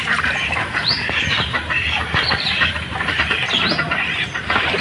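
Domestic ducks quacking in short harsh calls, with a few quick rising chirps from small birds.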